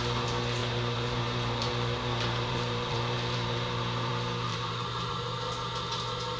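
Small electric screw-type oil press running steadily while pressing dried acorns: a constant motor hum with a low drone, and faint scattered clicks from the screw working the nuts.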